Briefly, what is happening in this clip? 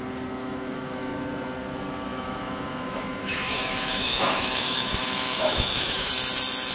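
Hitachi combination woodworking machine running with a steady motor hum, its jointer cutterhead planing a board in loud rushing passes.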